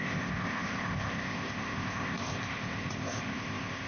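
Raw plantain slices cooking in a pan in a thin masala gravy, with a steady low background hum and a soft simmering hiss. A spatula stirring the pieces gives a couple of light clicks against the pan about two and a half and three seconds in.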